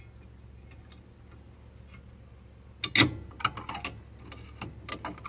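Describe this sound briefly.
Metal clicks and clinks from needle-nose pliers working the shoe return spring of a trailer drum brake, as the spring is unhooked.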